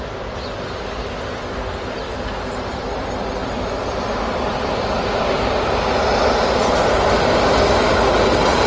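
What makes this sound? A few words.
freight train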